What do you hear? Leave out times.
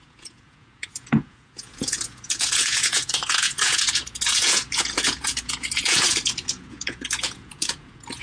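A trading-card pack's wrapper being torn open and crinkled in the hands.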